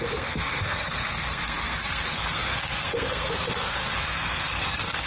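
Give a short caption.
Steady hiss of fish and vegetables sizzling in a hot pot, with a few faint clicks.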